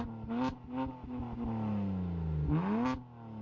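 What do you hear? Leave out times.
BMW 1M Coupé's twin-turbo inline-six revved repeatedly while standing still.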